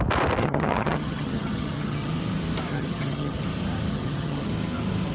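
Wind buffeting the microphone, then, about half a second in, a sudden change to a motorboat under way: the engine's steady drone with wind and water rushing past the hull.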